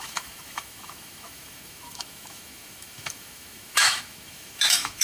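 Handling noise close to the microphone as a spice box is put down and a spice packet picked up beside a steel bowl: a few faint clicks, a sharp knock about four seconds in, then two short scraping rustles.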